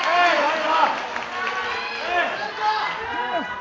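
Several voices shouting drawn-out yells that rise and fall in pitch, overlapping one another over a steady crowd hum in a large hall.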